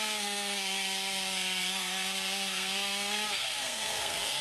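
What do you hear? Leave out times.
Chainsaw cutting a tree limb.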